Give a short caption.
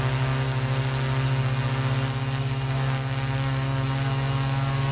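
The electric motors and propellers of a Q800 multirotor drone, running at a steady hover: a constant droning hum with a high whine above it, at an even pitch and level. Heard close up from a camera mounted on the drone itself.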